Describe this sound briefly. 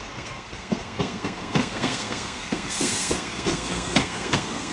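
Passenger railcar rolling slowly over yard points, its wheels giving a string of irregular clicks and clunks at the rail joints.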